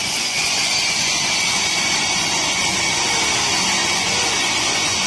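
Truck-mounted jet engine running steadily: a loud, even roar with high turbine whine tones that sink slightly in pitch.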